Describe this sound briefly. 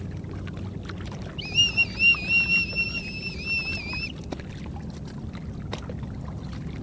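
A safety whistle blown in three long, warbling blasts as a call for help.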